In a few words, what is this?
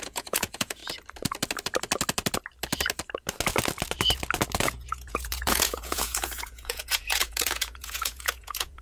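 plastic packaging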